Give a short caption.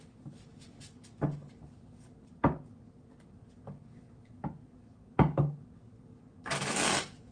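A tarot deck being shuffled by hand.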